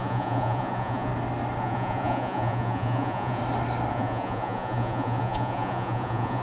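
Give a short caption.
Pork sizzling on a coal-briquette (yeontan) tabletop grill, a steady hiss with scattered small pops, over a constant low hum.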